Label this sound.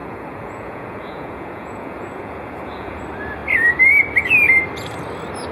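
blackbird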